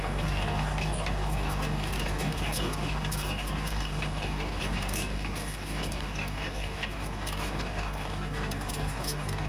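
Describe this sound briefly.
Komatsu D20A bulldozer's diesel engine running steadily under work, with constant metallic clanking and rattling.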